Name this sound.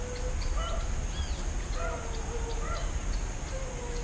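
dog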